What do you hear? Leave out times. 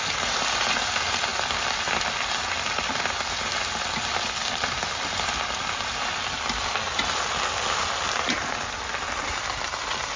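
Garlic frying in oil in a wok.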